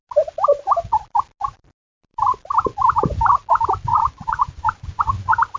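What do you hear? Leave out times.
Baby guinea pigs squeaking.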